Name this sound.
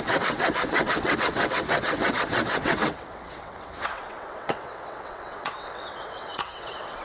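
hand saw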